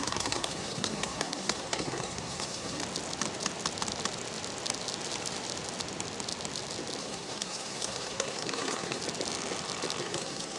a bush creaking in a wind (omni mics), and VLF sparkling in the air